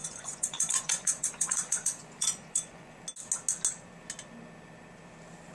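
A quick run of light clicks and clinks for about four seconds, from small metal and glass lab equipment being handled: the hot wire probe and the dial thermometer in the glass beaker of oil.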